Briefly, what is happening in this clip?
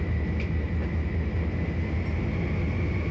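Diesel locomotive running under way, heard inside its cab: a loud, steady low rumble, with a thin steady high whine and a few faint sharp ticks.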